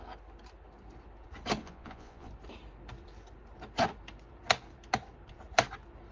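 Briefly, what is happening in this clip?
Black cardstock being scored with a bone folder and folded by hand on a plastic scoring board: irregular sharp clicks and taps on the board, with soft paper rustling and creasing between them.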